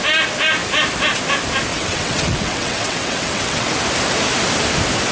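Silvery-cheeked hornbills calling: a run of rising-and-falling notes, about four a second, growing fainter and stopping about one and a half seconds in. A steady rushing noise runs underneath.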